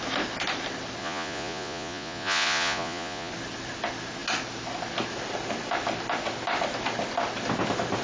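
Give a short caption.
Hex screwdriver undoing small screws from a Bang & Olufsen Beosound 3000's surround, with scattered light clicks and ticks of metal on metal and plastic.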